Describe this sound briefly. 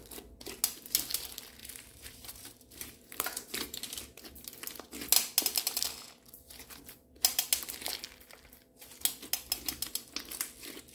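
Thick light blue slime with beads mixed in, kneaded, stretched and squeezed by hand: sticky, crackly clicks and small pops in irregular bursts as the slime is pulled apart and pressed together.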